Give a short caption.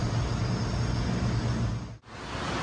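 Steady indoor background noise: a constant hiss over a low hum, with no distinct event.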